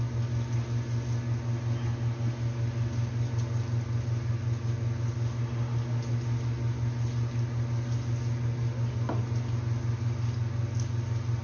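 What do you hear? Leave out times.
Steady low electrical hum from a running motor or appliance, with a few faint scrapes of a utensil stirring rice in a pan.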